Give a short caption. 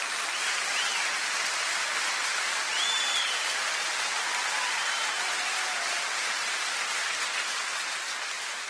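Live audience applauding steadily, with a few short whistles.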